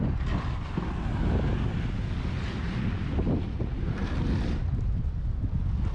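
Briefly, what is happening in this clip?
Wind buffeting the microphone in a steady low rumble, with indistinct outdoor street ambience above it.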